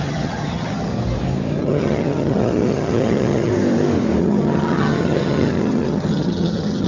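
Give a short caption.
Car engine revving.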